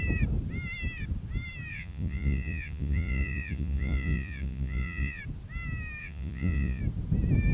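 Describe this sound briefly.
Predator call playing a repeated animal distress cry to lure coyotes.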